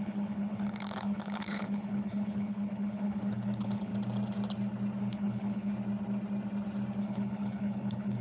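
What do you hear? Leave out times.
Broad-nib calligraphy pen scraping across paper in a few short strokes.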